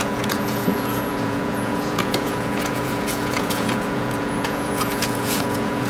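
Cardboard trading cards handled one by one, slid and flicked through the fingers with soft scattered clicks and rustles, over a steady background hum.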